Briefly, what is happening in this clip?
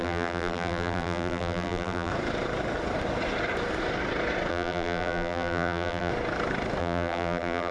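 Small drone's propellers and motors whirring steadily in flight.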